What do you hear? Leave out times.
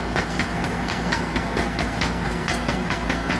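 Pen tip tapping dots onto a sheet of paper.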